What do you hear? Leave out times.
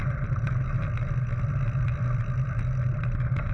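Steady rumble of wind and mountain-bike tyres rolling over a dirt and gravel track, picked up by a GoPro HERO 3 carried on the riding cyclist, with faint ticks from gravel and the bike.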